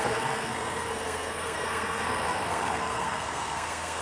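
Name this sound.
vehicle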